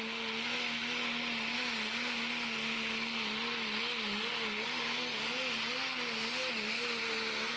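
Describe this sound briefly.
Ford Super Duty diesel pickup's engine at full throttle pulling a weight-transfer sled, its pitch wavering under the load.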